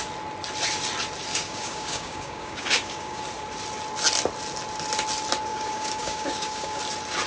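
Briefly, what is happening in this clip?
Bubble-wrap packaging being handled and pulled open: rustling plastic with many scattered sharp crinkles and crackles, over a faint steady tone.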